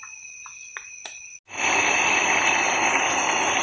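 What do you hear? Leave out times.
Liquid being poured and dripping, with scattered clicks and knocks of handling.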